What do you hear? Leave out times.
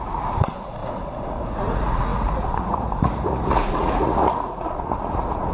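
Ice hockey play: skate blades scraping and carving on the ice, with scattered sharp clicks and clacks of sticks on the puck and ice, over the steady noise of the rink.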